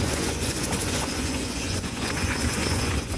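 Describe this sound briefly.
Mountain bike ridden down a soft, muddy trail: a steady rush of wind and rolling noise on the rider's action camera, with the tyres and bike rattling over the dirt.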